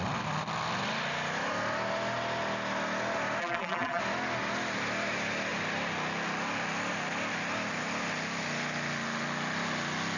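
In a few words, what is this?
tractor engine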